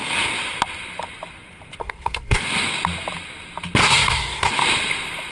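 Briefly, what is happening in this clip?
Centrefire rifle shots on a firing line: about ten loud cracks spread irregularly, each with a long echoing tail, some from neighbouring rifles, with smaller clicks of rifle handling between them.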